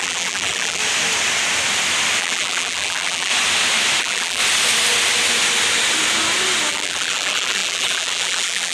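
Steady rushing of flowing water, an even hiss without breaks.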